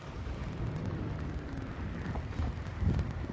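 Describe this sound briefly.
Snow avalanche rumbling low while its powder blast buffets the microphone.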